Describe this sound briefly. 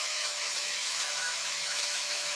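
Bosch electric angle grinder with a sanding disc on a foam backing pad, sanding a wooden dagger handle.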